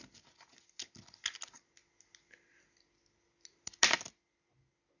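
Handling noise close to the microphone: scattered light clicks and taps, with a louder cluster of knocks about four seconds in as something is handled at the phone.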